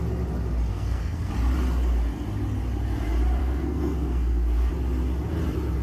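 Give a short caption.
A 2013 Camaro ZL1's supercharged 6.2-litre V8 running through a newly fitted dual X-pipe exhaust.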